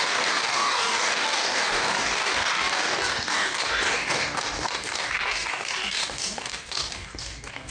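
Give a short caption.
Audience applauding after a band piece.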